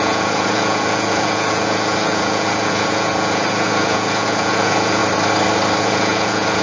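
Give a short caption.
Milling machine spindle running with an end mill cutting a step into a steel vise jaw: a steady machine hum and whine with cutting noise.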